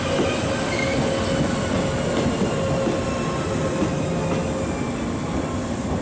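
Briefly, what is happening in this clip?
JR 381 series tilting electric train running past, its wheels rumbling and clattering over the rail joints.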